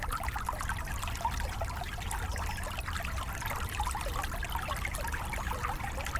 Court-St.-Étienne, Belgique - A river
A small river, called "Le Ry d'Hez".